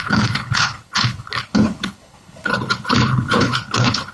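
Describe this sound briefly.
Small screws being driven into a black metal PiKVM enclosure with a precision screwdriver: several spurts of rapid ticking and scraping as the screws turn, between sharp clicks and knocks as the case is handled on the desk.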